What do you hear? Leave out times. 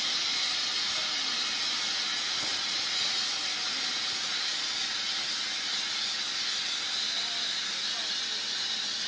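Plasma cutting torch of a CNC pipe profile cutting machine, hissing steadily as it cuts through a large steel pipe.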